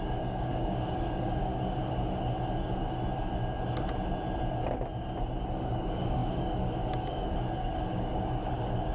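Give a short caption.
Air Tractor 802's turboprop engine running steadily on the ground, heard inside the cockpit: a dense low drone with a steady high whine over it.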